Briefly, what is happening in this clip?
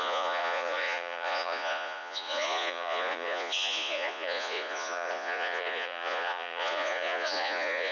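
Basketball game on a wooden gym floor.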